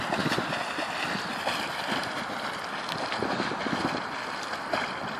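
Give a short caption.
English springer spaniel paddling through lake water, splashing irregularly.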